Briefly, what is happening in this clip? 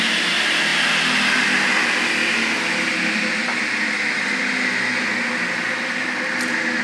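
Multi-rip circular saw edging machine starting up with a quickly rising whine.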